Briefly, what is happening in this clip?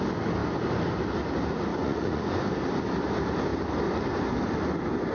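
Bogie tank wagons of a freight train passing at speed: a steady, loud rumble of steel wheels on the rails.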